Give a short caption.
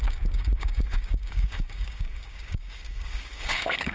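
Seawater splashing and sloshing right against an action camera as it is carried through the shallows into the sea.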